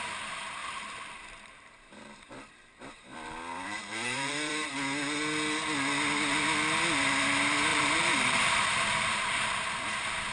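Dirt bike engine heard from an on-bike camera. It falls off throttle around a jump, with a few sharp knocks about three seconds in, then revs back up and runs on through several gear changes. Near the end a loud rushing noise drowns the engine tone.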